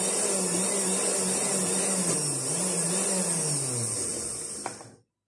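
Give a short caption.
Electric blender with a glass jar running on thick basil pesto.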